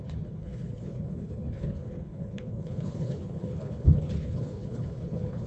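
Deutsche Bahn ICE 4 high-speed train running, heard from inside a passenger car: a steady low rumble with a faint steady hum. A single low thump about three and a half seconds in.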